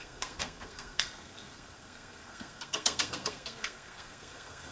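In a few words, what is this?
ceiling fan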